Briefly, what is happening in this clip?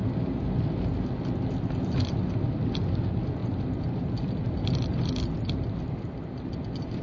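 Steady engine and tyre noise of a compact car being driven, heard from inside the cabin, with scattered light rattles and clicks.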